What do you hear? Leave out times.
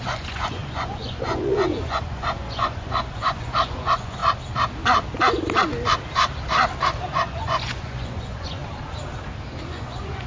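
Birds calling.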